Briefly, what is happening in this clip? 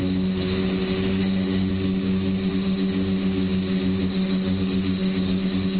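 Electric motors and propellers of an RC quadcopter, heard from the GoPro mounted on it, running steadily in a hover as a loud, even hum with a thin high whine above it.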